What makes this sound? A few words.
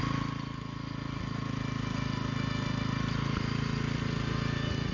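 motor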